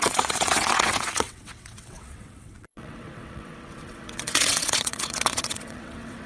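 Car tyre rolling over a light bulb, the glass crunching and crackling for about two seconds. After a cut, a tyre crushes a pile of colourful plastic items with a shorter crackling crunch over a low steady hum.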